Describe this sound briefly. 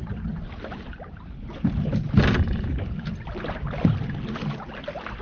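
Wind buffeting the microphone and water slapping against a small boat's hull as it drifts, a steady low rumble.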